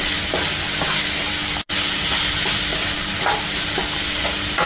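Onion, tomato and spice masala sizzling in oil in a non-stick pan while a wooden spatula stirs and scrapes it in short, irregular strokes, sautéing the masala down to a paste. The sound drops out for an instant about two seconds in.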